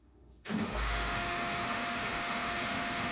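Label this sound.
water pump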